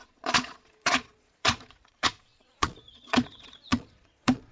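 A pestle pounding cebil bark in a wooden log mortar, crushing it: about nine sharp, regular thuds, nearly two a second, each with a short wooden ring.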